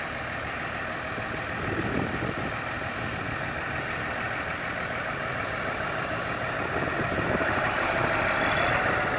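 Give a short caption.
Large farm tractor running.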